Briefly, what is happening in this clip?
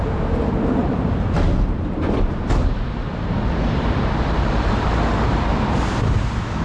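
Road traffic rumbling steadily in a city street.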